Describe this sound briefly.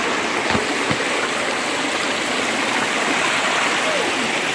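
Small creek spilling over rock ledges in little cascades: a steady rush of running water.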